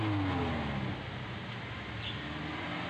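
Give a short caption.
Toyota Innova engine held at raised revs during an exhaust carbon-cleaning treatment, running smoky.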